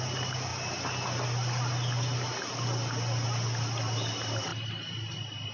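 Wetland insect chorus: steady high-pitched trilling with a low steady hum beneath and a few faint ticks. The high trilling drops out about four and a half seconds in.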